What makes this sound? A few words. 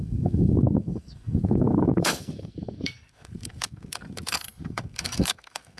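rifle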